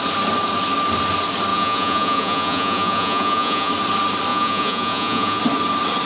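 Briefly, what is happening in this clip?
Electric grouting equipment running steadily, its motor giving a constant high whine over an even mechanical noise.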